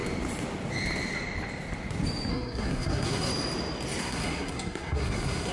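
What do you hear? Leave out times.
Boxing sparring in a ring: footsteps shuffling on the canvas with short, scattered sneaker squeaks and irregular thuds of gloved punches landing.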